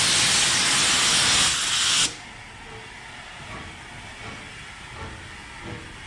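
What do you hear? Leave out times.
Steam locomotive LMS Jubilee 'Leander' blowing steam from its open cylinder drain cocks.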